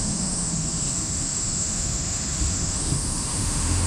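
Insects calling in a steady, high-pitched drone over a low background rumble.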